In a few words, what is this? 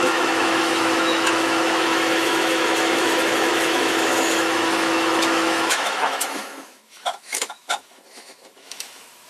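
metal lathe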